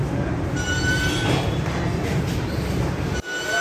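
Pec deck fly machine squealing twice, a high metal squeal from its cables and pulleys as the handles are pulled through a rep, over a steady low rumble.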